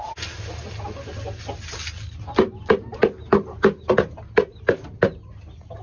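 Chicken feed rustling in a scoop and plastic bin, then a hen clucking in a quick run of about ten sharp clucks, roughly three a second, with fainter clucks after.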